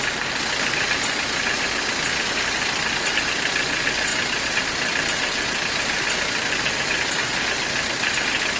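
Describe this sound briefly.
Level crossing warning bells ringing continuously, a rapid, even ringing that does not let up. It warns that a train is approaching the closed crossing.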